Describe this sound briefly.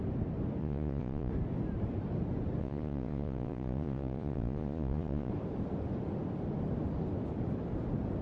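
Strong onshore wind rushing steadily over the microphone, mixed with ocean surf breaking on the beach.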